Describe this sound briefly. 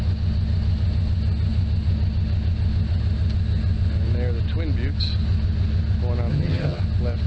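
Steady low rumble of a vehicle driving along a dirt road, heard from on board, with no change in pace.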